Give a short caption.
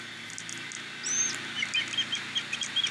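A bird chirping.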